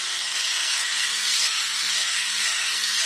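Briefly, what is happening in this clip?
Electric angle grinder with a sanding disc running steadily and sanding a wooden block: a high motor whine mixed with the rasp of abrasive on wood.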